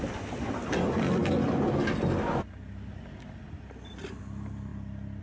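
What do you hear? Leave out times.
Open safari vehicle fording a shallow river: a loud rushing splash of water over the engine.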